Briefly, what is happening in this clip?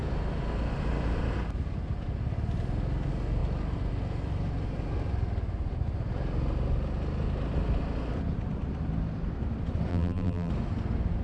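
Yamaha Grand Filano Hybrid scooter on the move: its small engine running under a steady, even rumble of riding noise and wind on the microphone.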